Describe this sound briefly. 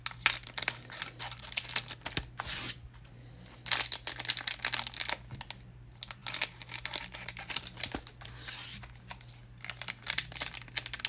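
Scissors snipping open foil-wrapped Donruss basketball card packs, with the wrappers crinkling and rustling in many short, irregular crackles. A faint steady low hum runs underneath.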